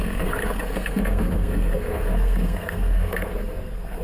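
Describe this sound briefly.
Inflatable motorboat under way in light chop: water rushing and splashing against the hull over a steady low rumble.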